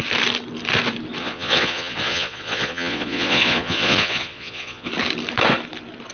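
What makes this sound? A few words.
plastic bag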